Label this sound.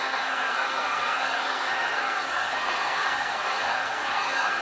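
heat gun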